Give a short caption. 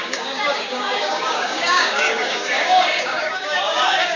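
Crowd of spectators chattering, many voices talking over one another at once.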